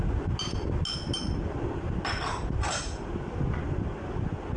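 A metal spoon clinking three times against a small dish, then scraping across it as chopped herbs are pushed off into a bowl.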